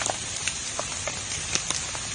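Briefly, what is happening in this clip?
Steady rain falling, with irregular sharp drops tapping on a plastic tarp shelter.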